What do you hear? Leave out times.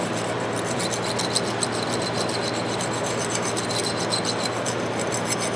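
A small twisted-wire brass brush scrubbed back and forth through the slip-joint holes of a disassembled antique steel plier half. It makes a steady scratchy rasping of wire bristles on steel, with a few small clicks along the way.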